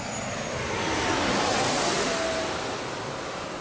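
Jet aircraft passing over: a rushing roar that swells to a peak about two seconds in and then fades away, with a faint whine falling in pitch as it goes by.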